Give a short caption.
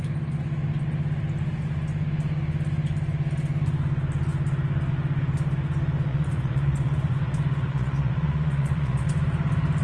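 Diesel locomotives of an approaching Union Pacific freight train running, a steady low engine drone that grows slowly louder.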